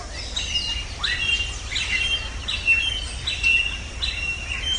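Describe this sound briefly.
Birds singing and calling: many quick chirps and falling notes.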